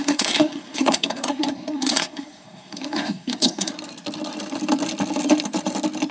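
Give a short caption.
Metal clicks, clinks and scraping as a small drill stand is assembled: a hex key turning in a bolt and the metal drill holder being fitted and worked on its chrome column. The clicks come in irregular clusters with short pauses.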